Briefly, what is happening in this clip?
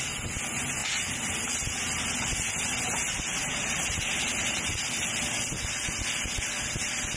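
Laser cutting machine cutting steel sheet: a steady, loud hiss of the gas jet blowing from the cutting head, with machine running noise beneath.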